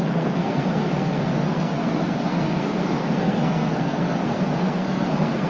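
Small creek running over a rocky riffle: a steady, even rushing of water.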